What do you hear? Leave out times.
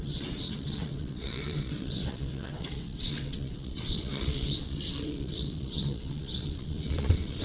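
A small bird chirping over and over.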